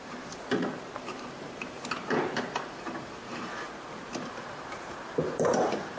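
Small clicks and rattles of a plastic wiring connector being worked out of its mounting clip and unplugged under a truck's dashboard, with a sharper, louder click about five and a half seconds in.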